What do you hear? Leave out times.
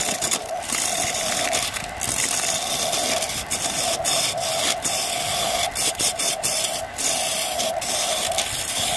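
Wood lathe running with a steady hum while a hand-held chisel cuts into a spinning acacia blank: a continuous hissing scrape with many brief breaks as the tool lifts off the wood.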